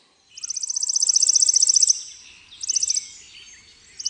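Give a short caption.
Chipping sparrow calling and singing. It opens with a run of high, thin single chip notes that slow down.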